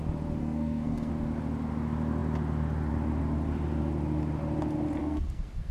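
Boat motor running steadily with an even hum, which stops suddenly about five seconds in.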